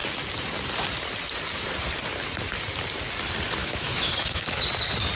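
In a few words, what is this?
forest ambience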